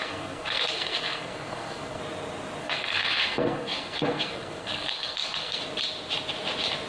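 Dry rice spread by hand onto baking paper over puff-pastry discs in a metal tartlet tin, as a weight for blind-baking: short rustling bursts of grains landing, a couple of dull knocks, then a run of quick clicks.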